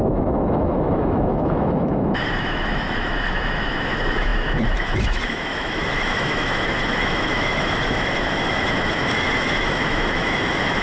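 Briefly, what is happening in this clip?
Rushing whitewater of a river rapid heard from inside the run of a kayak, a loud continuous churning.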